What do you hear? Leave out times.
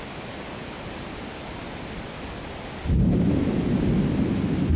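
Breaded cutlets shallow-frying in hot oil in a nonstick pan, with a faint steady hiss of sizzling.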